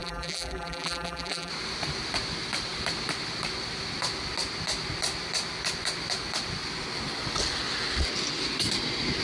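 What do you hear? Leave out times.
A wooden stick striking plastic DVD cases again and again.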